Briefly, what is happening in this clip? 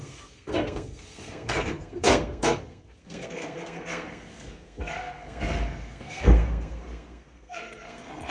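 Elevator doors of an old IFMA T46 traction lift being pushed open and swung shut.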